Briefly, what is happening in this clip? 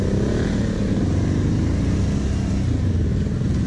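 Kawasaki Brute Force 750 V-twin ATV engine running under changing throttle as it rides through mud, its note rising and falling.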